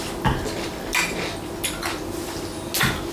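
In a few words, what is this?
utensils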